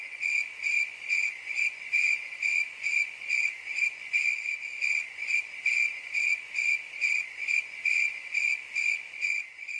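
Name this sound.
cricket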